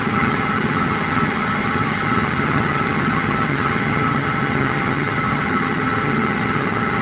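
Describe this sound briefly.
Sieg SX2P mini mill running steadily with a 10 mm end mill cutting an arc into a metal block, a constant high whine over a lower, rougher hum from the cut.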